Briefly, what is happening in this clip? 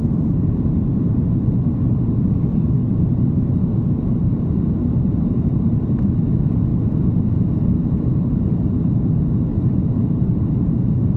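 Steady low cabin rumble of an Airbus A330-243 in its climb after takeoff: the Rolls-Royce Trent 700 engines and the airflow past the fuselage, heard inside the cabin from a seat behind the wing. It stays even throughout, with no changes in pitch or level.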